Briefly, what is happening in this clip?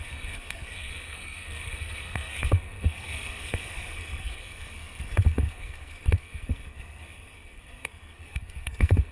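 Mountain bike rolling fast down a dirt forest trail.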